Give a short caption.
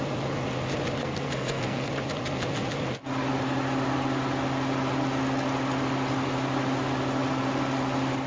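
Whole shrimp sizzling in a frying pan over a steady low hum.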